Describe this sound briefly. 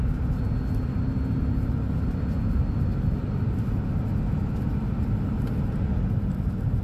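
Mercedes-Benz OM936LA six-cylinder diesel engine of an O500U city bus, heard from inside the passenger cabin as the bus drives.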